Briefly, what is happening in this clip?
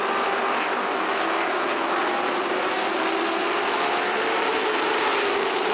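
Engines of a field of racing pickup trucks running laps on an asphalt oval. It is a continuous engine sound whose pitch falls and rises again in slow waves as the trucks brake into the turns and accelerate out.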